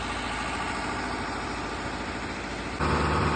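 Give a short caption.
Engines running steadily.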